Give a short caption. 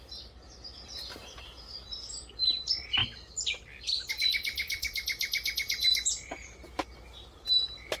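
Small birds chirping and calling.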